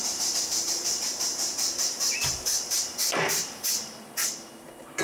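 Vixen Aquablast 1215 vapor blast cabinet hissing with a rapid, even pulsing that thins out and stops about four seconds in. Then come clunks as the cabinet's side door is unlatched and swung open, the loudest near the end.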